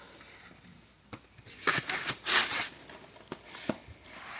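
Plastic DVD case being handled: a few light clicks and brief rustling and scraping of the plastic in the middle, then a couple more soft clicks. Quiet overall.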